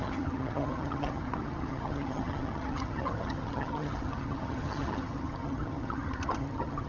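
A flock of mallards feeding on grass, giving scattered soft clicks and short quiet calls, with a cluster of them a little past halfway, over a steady low hum.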